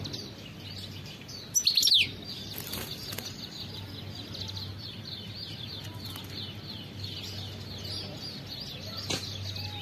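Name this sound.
goldfinch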